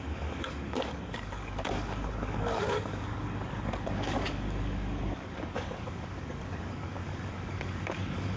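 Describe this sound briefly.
Skateboard wheels rolling on concrete with a steady low rumble.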